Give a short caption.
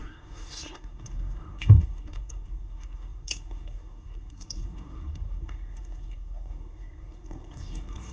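Close-up eating sounds of rice and duck curry eaten by hand: wet chewing and lip smacking with scattered sharp clicks, and a few louder low knocks.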